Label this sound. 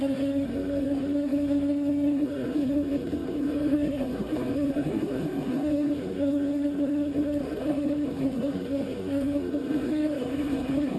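go-kart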